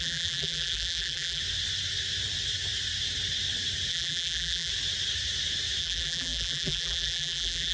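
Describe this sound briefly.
Steady insect chorus, an even high-pitched drone that doesn't change.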